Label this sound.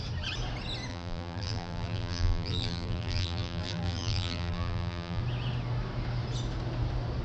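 parrot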